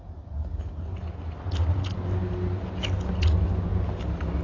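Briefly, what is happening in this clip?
Close-miked chewing and wet mouth clicks from someone eating biryani rice by hand, scattered sharp clicks throughout, over a steady low rumble.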